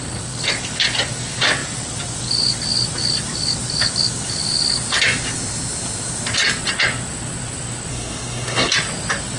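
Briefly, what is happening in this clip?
Scattered sharp knocks and clanks, about seven of them, from someone handling a boat trailer, over insects.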